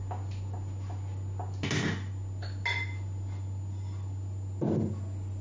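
A spoon scraping and knocking against the rim of a kitchen robot's stainless steel mixing bowl, with a ringing clink of glass, then a glass bowl set down on the table with a knock. The three loudest knocks come about one and a half, two and a half and four and a half seconds in.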